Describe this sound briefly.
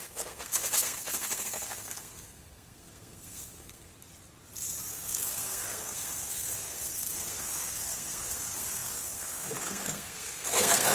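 Dry concrete mix being poured from bags into a wheelbarrow and worked with a hoe.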